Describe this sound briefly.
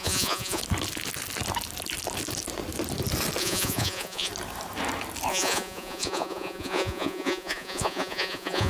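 Close-miked eating: irregular crunchy bites and wet chewing of rice, fried omelette with chili sambal and raw vegetables.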